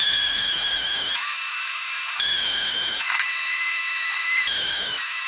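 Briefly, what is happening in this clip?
Pneumatic air hammer pounding a seized, mushroomed pivot pin out of the top link rocker arm bracket of a 1957 Ford 660 tractor.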